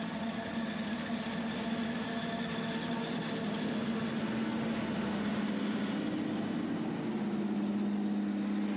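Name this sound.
forage harvester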